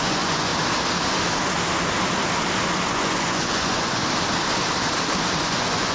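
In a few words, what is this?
waterfall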